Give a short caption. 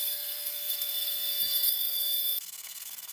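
A small high-speed rotary tool with a sanding disc whines steadily as it grinds the metal housing of an antique drill.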